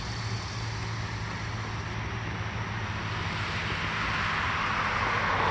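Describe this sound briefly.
A car driving past on the road.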